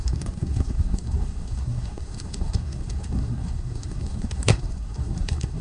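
Logs burning in a fireplace: a steady low rumble of the flames with frequent small crackles and pops, and one louder pop about four and a half seconds in.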